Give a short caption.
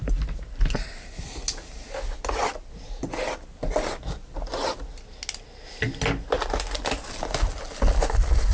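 Clear plastic shrink-wrap being torn and stripped off sealed trading-card hobby boxes, crinkling and crackling, with scattered knocks as the boxes are handled.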